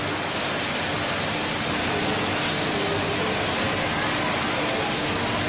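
Steady, loud workshop din, an even rushing noise with a faint constant hum, as from the machinery and fans of a garment sewing room; no distinct events stand out.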